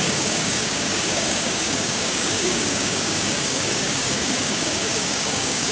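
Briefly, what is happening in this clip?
Steady hiss of water spraying from overhead sprinkler heads and falling as fine rain onto the paving.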